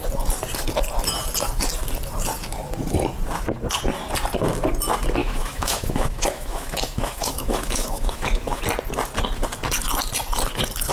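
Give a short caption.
Close-miked crunching and chewing of a crisp, hollow fried sesame ball: many sharp, irregular crackles as the fried shell is bitten and chewed.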